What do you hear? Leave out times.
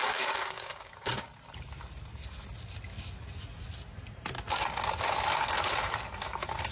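Hard snail shells clattering and clinking against one another and their container as they are handled.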